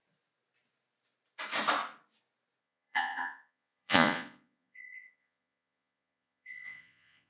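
A microwave oven being loaded and started. The door clunks open, a stoneware bowl clinks inside, and the door shuts with a loud thunk. The keypad beeps twice, and near the end the microwave starts running with a steady low hum.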